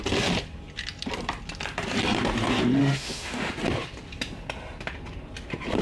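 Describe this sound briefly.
Cardboard shipping box packed with arrow shafts being opened and rummaged: packaging rustling and crinkling, with scattered knocks and thumps.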